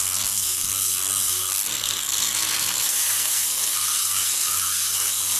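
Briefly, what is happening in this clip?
Ferrex 40 V cordless angle grinder running steadily with its disc sanding down wood, a continuous motor whine over the rasp of the disc on the timber.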